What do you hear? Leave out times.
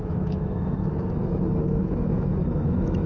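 Jet airliner heard from inside the cabin: a loud steady rumble with a thin engine tone that rises slightly as the engines spool up for takeoff.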